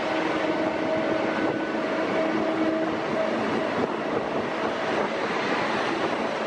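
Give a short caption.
Two trains running side by side at speed: the rumble and rapid clatter of Rajdhani Express coach wheels over rail joints a few feet away.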